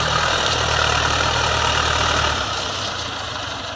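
Massey Ferguson 294 S tractor's four-cylinder diesel engine running while pulling a plough through heavy ground. About two and a half seconds in, the engine note drops and the sound gets a little quieter.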